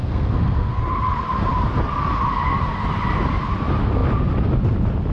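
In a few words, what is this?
tyre squeal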